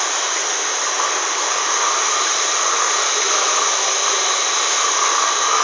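Steady hiss of background noise with no distinct events.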